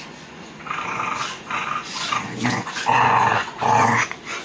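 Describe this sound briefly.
Dogs growling as they wrestle in play.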